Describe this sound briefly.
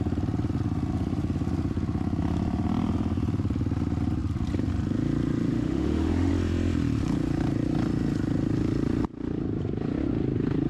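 Honda CRF 250F trail bike's single-cylinder four-stroke engine running under way on a dirt trail, its note rising and falling with the throttle.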